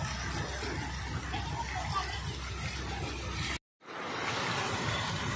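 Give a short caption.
Water pouring and splashing steadily from a water-park shower into a shallow pool.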